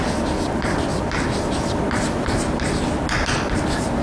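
Chalk writing on a chalkboard: faint scratching with a string of short, sharp taps as the chalk strikes the board for each letter.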